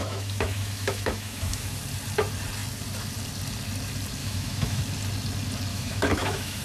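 Round balls deep-frying in hot oil in a pan, with a steady sizzle. A utensil taps sharply against the pan several times in the first two and a half seconds and once more about six seconds in, over a low steady hum.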